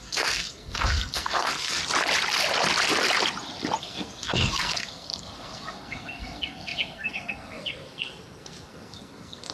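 River water splashing and sloshing as mud is washed off trousers by hand, for about three and a half seconds, then a single thump. After that only faint high chirps over low background noise.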